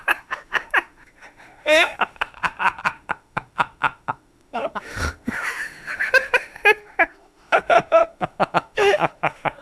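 People laughing in several bouts of rapid, pulsing laughter with short pauses between them.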